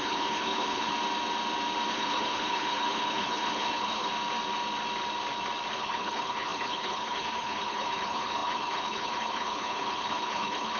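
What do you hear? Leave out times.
Metal lathe running on a variable-frequency drive, taking a roughing turning cut about 40 thousandths a side on a short bar in a collet chuck.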